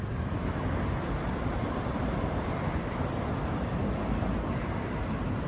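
Steady road traffic noise: the continuous rumble of cars on a multi-lane road.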